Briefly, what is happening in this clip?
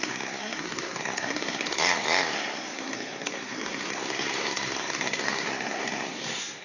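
Chainsaw up in the tree cutting into a limb.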